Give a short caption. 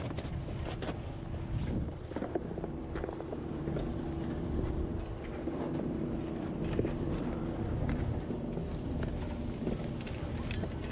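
Snowboard and skis scraping and shuffling over packed snow toward a chairlift, over a steady low hum from the lift machinery, with scattered clicks and knocks from poles and bindings.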